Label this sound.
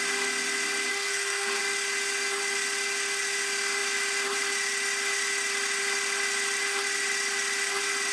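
lathe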